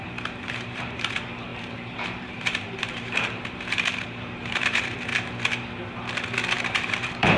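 Peak Cube S3R magnetic 3x3 speed cube turned rapidly in a speedsolve, a fast irregular run of clicking turns. About seven and a half seconds in comes one loud slap as the cube is set down and the hands hit the stackmat timer to stop the solve.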